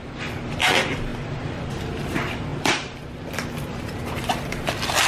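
Small cardboard shipping box being cut and opened by hand: a blade slicing the packing tape, with two sharp snaps, one at the start and one about two and a half seconds in, and a short scrape about half a second in. Cardboard flaps and bubble wrap rustle near the end.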